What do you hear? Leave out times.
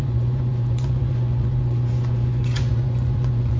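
Laptop keyboard keys clicking as code is typed: scattered keystrokes.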